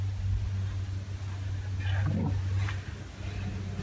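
A steady low-pitched hum, with a short louder sound about two seconds in.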